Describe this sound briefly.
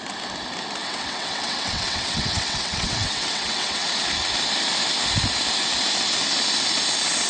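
A Vulcan Fire Sphinx fountain firework (a ground 'volcano') spraying sparks with a steady, hissing rush.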